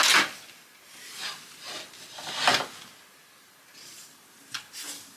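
Curtains being pulled open by hand: a loud swish of fabric at the start and another about two and a half seconds in, with softer rustles between and near the end.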